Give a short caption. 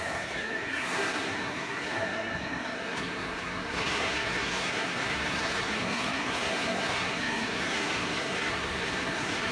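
Fully automatic horizontal hydraulic cardboard baler running.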